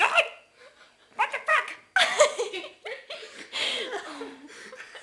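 Teenagers laughing and giggling in repeated short bursts.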